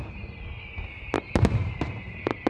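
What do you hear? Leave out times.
Rapid-fire 7-go aerial firework shells bursting.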